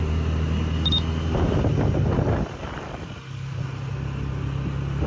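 Motorcycle engine of a tricycle running steadily, heard from inside the sidecar with wind and road rush. The engine note eases off about one and a half seconds in and then picks up again, steady.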